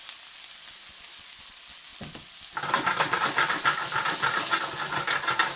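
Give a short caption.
Beef burger, onions and mushrooms sizzling steadily in a non-stick frying pan.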